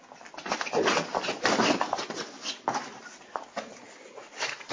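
Rustling and scuffling of a fabric play tunnel as Shiba Inu puppies scramble in and around it. The rustling is loudest from about one to two seconds in, then comes in shorter scattered bursts.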